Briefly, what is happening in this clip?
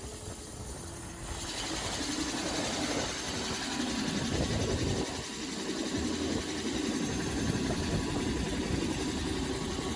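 Tour helicopter's engine and rotor running, a loud steady drone heard from inside the cabin.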